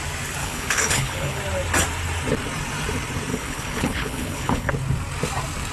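Chicken and shredded vegetables sizzling in a steel wok as a spatula stirs them, with a steady hiss and sharp scrapes and clicks of the spatula against the pan every second or so.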